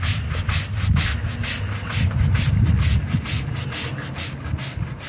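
Stiff-bristled push broom sweeping kiln-dried sand across block paving in quick, repeated scratchy strokes, working the sand into the joints between the pavers. The strokes grow fainter near the end.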